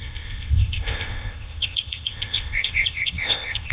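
A songbird singing a fast run of short, high repeated notes, about eight a second, that changes to lower, slurred notes past the halfway point, over a steady low rumble.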